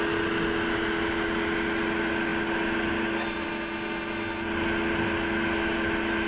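Steady machine hum from the laser treatment equipment, running continuously with a slight dip in the middle.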